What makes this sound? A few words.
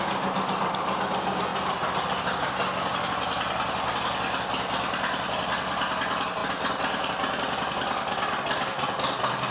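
motorcycle engine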